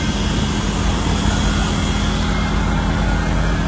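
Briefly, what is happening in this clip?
A vehicle engine drones steadily over outdoor background noise, slowly growing louder.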